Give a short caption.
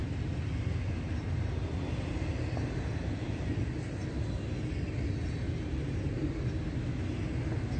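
Freight train cars rolling past: a steady rumble of wheels on rail, with frequent clicks as the wheels cross rail joints.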